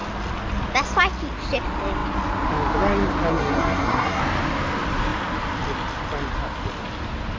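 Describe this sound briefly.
Motor traffic on the road beside the cycle path, cars and vans passing, over a steady low rumble of wind on the microphone of a moving bicycle, with a few short snatches of talk.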